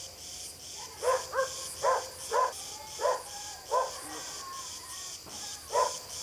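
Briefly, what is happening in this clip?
A dog barking in scattered groups of short barks, over a steady, high, rapidly pulsing buzz.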